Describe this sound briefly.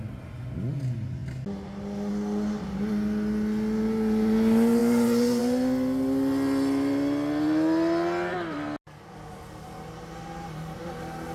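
Sport motorcycle engines passing through a tight hairpin, one bike after another. The engine note climbs as a bike accelerates out of the bend and falls steadily in the last pass.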